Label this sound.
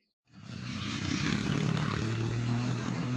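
engine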